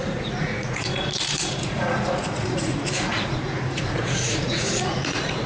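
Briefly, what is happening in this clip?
Close-up eating sounds of rice and curry eaten by hand: wet chewing and lip smacks, with fingers squishing rice on a steel plate.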